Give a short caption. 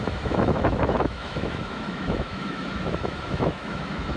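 Two steam locomotives double-heading a passenger train, BR Standard Class 4 2-6-0 76084 and LMS Jubilee 4-6-0 45690 Leander, passing under steam.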